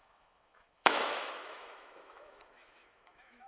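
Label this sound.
firework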